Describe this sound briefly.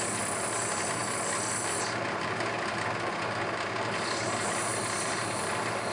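Lapidary diamond wheel running steadily on its motor, with a high grinding hiss while the wet opal is pressed to the wheel.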